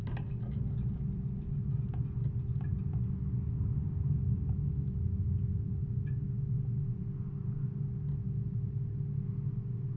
Support Cable for Pylon
Recording of support cable for an electricity pylon during high winds with foliage rubbing against the cable